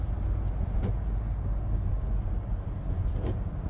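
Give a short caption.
Steady low road and engine rumble heard from inside a vehicle's cabin while it drives at highway speed.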